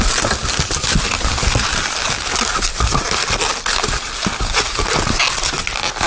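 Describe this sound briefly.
Inflated latex twisting balloons (260s) squeaking and rubbing against each other as they are handled, twisted and pressed into place, an irregular run of scrapes, creaks and small clicks.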